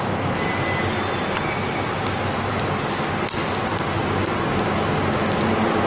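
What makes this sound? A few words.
watch bracelet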